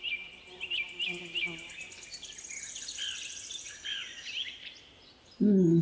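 Small songbird chirping over and over, with a fast high trill through the middle. Near the end a person chewing gives a short hummed 'mmm'.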